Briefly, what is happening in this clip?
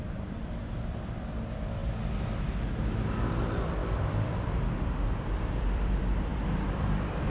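Street traffic noise.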